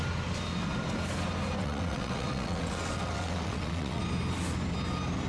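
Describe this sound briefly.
Heavy paving machinery running: the engines of a Bomag BF 800 C asphalt paver and a dump truck feeding it, a steady low drone.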